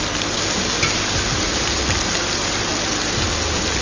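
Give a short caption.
Mutton snapper fillets frying in foaming butter in a skillet: a steady sizzle with a few faint spits.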